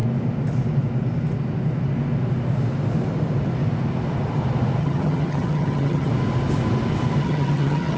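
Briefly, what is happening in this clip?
Koleje Mazowieckie EN57AL electric multiple unit running into a platform: a heavy steady rumble of wheels on rails, with a faint whine that falls slowly in pitch as the train brakes.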